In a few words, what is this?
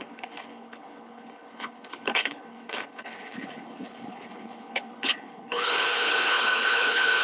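cordless drill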